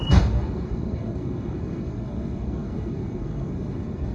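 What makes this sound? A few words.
train doors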